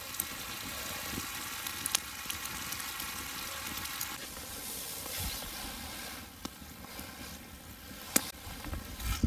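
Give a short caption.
Steak fajitas sizzling in a pan, a steady hiss with scattered sharp pops and crackles.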